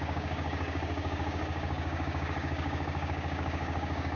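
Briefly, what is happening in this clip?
Tugboat engine running under load while towing.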